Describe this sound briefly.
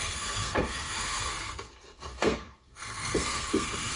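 Peeled green papaya being grated on a handheld metal grater over a pot.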